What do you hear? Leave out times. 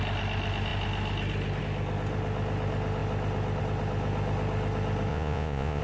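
Farm tractor engine running steadily through its upright exhaust stack while pulling a John Deere 24T square baler through the hay.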